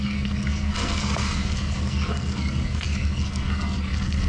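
Water lapping and splashing around a kayak, with scattered small splashes from bait fish and diving birds. A steady low hum runs underneath and stops abruptly near the end.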